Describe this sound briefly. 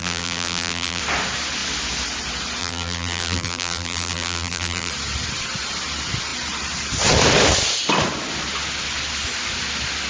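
A steady hiss.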